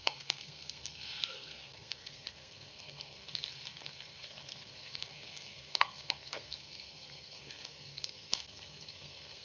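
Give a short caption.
Sliced onions frying in oil in the pot of a mini electric cooker.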